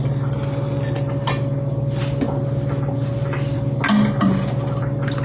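A metal ladle knocking a few times against a stockpot and glass canning jars while salsa is ladled out, the loudest knock about three and a half seconds in, over a steady low hum.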